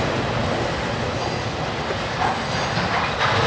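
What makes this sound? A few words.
freight train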